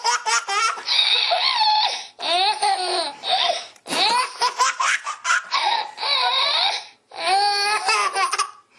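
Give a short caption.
A baby laughing hard, in repeated bursts of rapid, wavering laughter with short pauses for breath between them.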